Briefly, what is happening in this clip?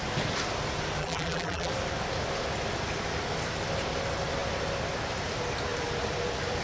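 Train horn sounding four blasts: long, short, long, short. A steady low rumble runs underneath.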